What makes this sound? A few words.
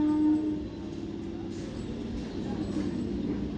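train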